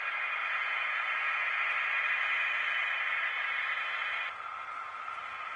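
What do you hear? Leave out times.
H0-scale model trains running on the layout: a steady whirring rush of wheels and motors on the track.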